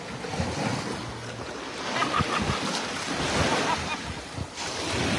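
Small sea waves washing up over sand and breaking in the shallows at the water's edge, a steady rushing wash, with wind buffeting the microphone.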